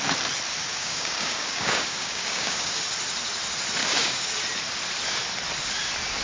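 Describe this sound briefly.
Large tent fly sheet being lifted and pulled out over the ground, the fabric swishing and rustling in about three separate strokes against a steady outdoor hiss.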